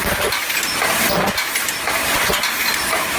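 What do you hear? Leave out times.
MB-C12 paper cup forming machine running at production speed, a steady rhythmic mechanical clatter of many short knocks over a constant hiss.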